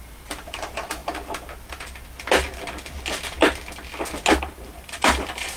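Light clicks and taps with four sharper knocks, from handling a metal cutting die and its plates during die-cutting of cardstock.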